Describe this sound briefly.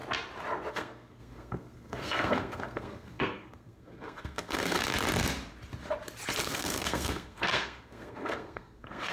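A deck of tarot cards being shuffled by hand.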